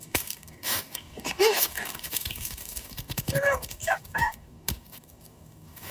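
A man's short yelps at the cold, mixed with crunching and patting of snow as he flaps about in it.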